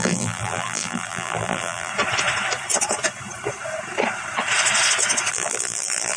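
A spatula scraping and knocking against a wok as a wet spice paste is stirred, then the paste sizzling and spluttering louder from about three-quarters of the way in.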